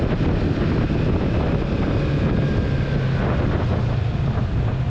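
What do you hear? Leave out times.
Yamaha MT-03 motorcycle engine running under way, its pitch rising and dipping several times as the rider works the throttle, over steady wind noise on the microphone.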